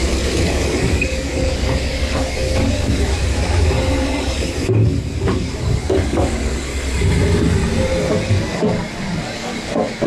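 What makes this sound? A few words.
shower sprayer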